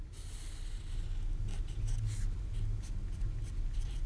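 Sharpie felt-tip marker drawing on paper: a series of short, soft scratching strokes as a curved arrow and a small label are drawn, over a steady low hum.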